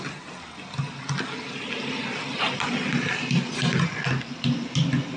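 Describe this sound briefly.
Piko H0-scale BR 221 diesel model locomotive rolling across points, its wheels clicking irregularly over rail joints and turnout frogs.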